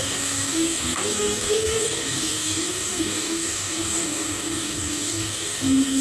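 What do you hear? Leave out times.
Tuna and shrimp sizzling steadily in hot oil in an aluminium pot as they sauté with onions and tomatoes. A metal ladle clicks against the pot a few times.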